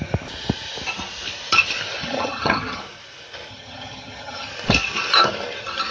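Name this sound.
spoon and pot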